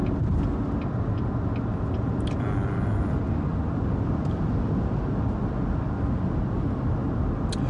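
Steady low rumble of a car heard from inside its cabin, with a single thump about half a second in.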